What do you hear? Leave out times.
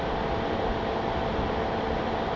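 A steady mechanical hum with a rushing, fan-like noise and several constant tones, unchanging throughout.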